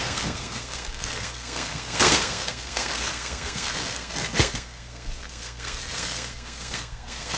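Thin clear plastic wrapping being pulled off a mattress, crinkling and rustling throughout, with louder rustles about two and four and a half seconds in.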